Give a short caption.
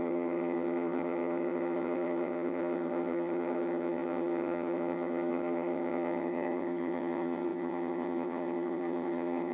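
Steady drone of an aircraft in flight, a constant engine-like hum made of several tones that hold their pitch with no rise or fall.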